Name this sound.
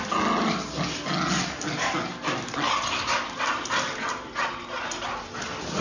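dog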